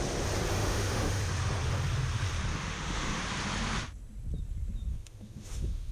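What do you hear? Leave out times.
Bass boat's outboard motor running the boat across open water, its low pitch rising slowly as it gathers speed, under heavy wind noise on the microphone and water rushing past the hull.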